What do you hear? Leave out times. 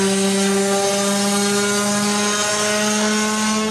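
CNC router spindle whining as its bit cuts a design into a wooden door panel, with the hiss of the cutter in the wood.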